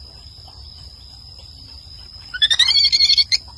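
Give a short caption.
Baby monkey giving high-pitched squeaking calls in quick strings.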